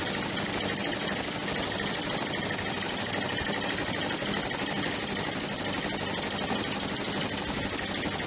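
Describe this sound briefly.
Small acrylic single-cylinder compressed-air engine running, a rapid, steady mechanical clatter with a hiss of air.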